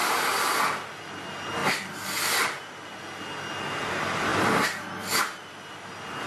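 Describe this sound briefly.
Henry vacuum cleaner running, with a hand held over and lifted from the open hose inlet on its body to test the suction. The air noise swells and falls away again and again, with several short, sharp rushes of air.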